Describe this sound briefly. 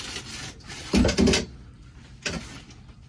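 A string of irregular knocks, bumps and clatters from gear being handled aboard a small boat as a landing net is got out, over a faint steady hum.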